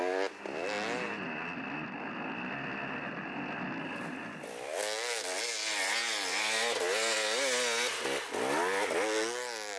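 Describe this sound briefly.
KTM 300 XC-W two-stroke single-cylinder dirt bike with a full FMF exhaust, revving hard and repeatedly as it ploughs through deep snow, the engine note rising and falling over and over.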